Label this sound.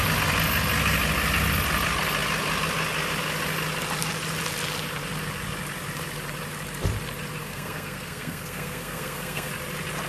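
diesel engine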